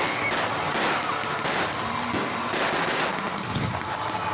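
Aerial fireworks going off close by: an irregular run of sharp bangs, two or three a second, over steady crackling.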